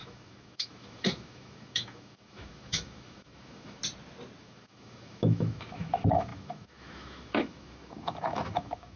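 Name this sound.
3D printer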